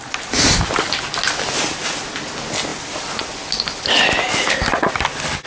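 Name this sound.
footsteps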